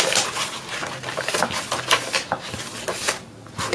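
Paper pages of a handmade junk journal being turned and handled: a rustle of paper with several small crisp ticks and flaps, which dies away near the end.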